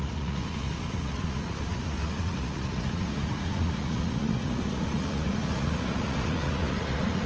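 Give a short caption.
New Holland CR combine running steadily while harvesting soybeans.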